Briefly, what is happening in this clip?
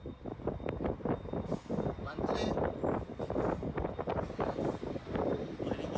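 Muffled, overlapping talk and wind rumbling on the phone's microphone, with road traffic going by on the highway.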